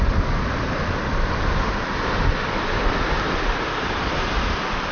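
Steady outdoor wash of wind and ocean surf, with an uneven low rumble of wind on the microphone.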